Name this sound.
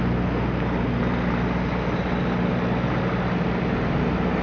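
truck engine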